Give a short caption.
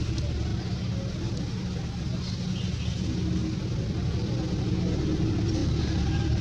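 Continuous low rumbling background noise.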